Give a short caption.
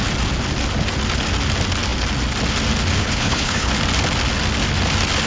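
Rain hitting a moving car's windshield and body, heard from inside the cabin, over a steady low rumble of road and engine noise.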